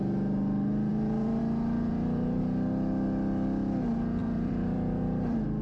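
Engine of a full-bolt-on, E85-tuned 6th-gen Camaro 1LE pulling from inside the cabin. Its pitch rises slowly, drops at an upshift about three and a half seconds in, then climbs and drops again at a second shift near the end.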